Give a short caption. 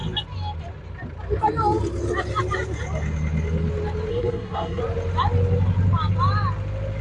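Jeepney engine and road noise heard from inside the open rear passenger cabin.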